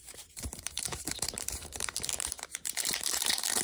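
Foil wrapper of a Topps Merlin trading card pack crinkling and being torn open. The crackling starts about a second in and grows denser near the end.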